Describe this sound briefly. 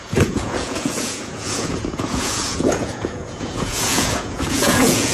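Handling noise from a backpack and its packaging: uneven rustling of fabric and plastic, with a few sharp clicks and knocks scattered through it.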